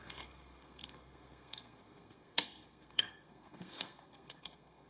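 Close-up eating of crumb-coated fried chicken: a handful of sharp crunches and clicks at irregular intervals, the loudest about two and a half seconds in.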